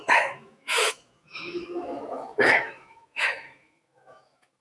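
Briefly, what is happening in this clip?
A man's short, forceful breaths and exhales of effort, heard close on a clip-on microphone, while he strains through a set of forearm curls.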